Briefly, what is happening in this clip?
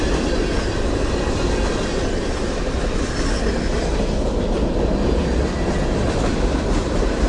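Freight train rolling past close by: a steady, loud rumble of steel wheels on the rails.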